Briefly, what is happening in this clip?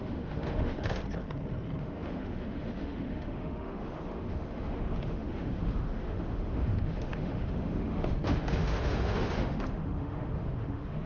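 Wind rumbling on the microphone of a mountain bike being ridden fast down a dirt trail, with knobby tyres rolling on the dirt and scattered clicks and rattles from the bike over bumps.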